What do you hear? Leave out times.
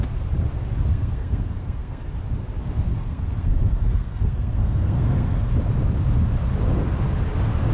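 Wind buffeting the microphone in a heavy, gusting low rumble.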